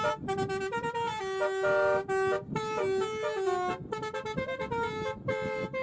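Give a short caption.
Multi-tone telolet horn on a Toyota Fortuner playing a fast tune of short horn blasts that jump from pitch to pitch.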